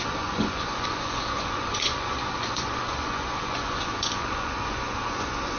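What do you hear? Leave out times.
Butter melting and sizzling in a hot coated frying pan, stirred with chopsticks.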